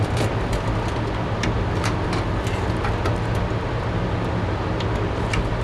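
Scattered faint, irregular light clicks and ticks over a steady low hum.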